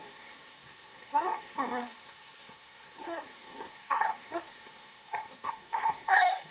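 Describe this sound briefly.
Three-week-old puppies whimpering as they scramble over each other, a string of short squeaky calls in little clusters.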